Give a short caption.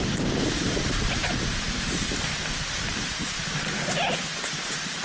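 Wind buffeting the microphone in irregular low gusts, over footsteps and rustling on a leaf-littered path.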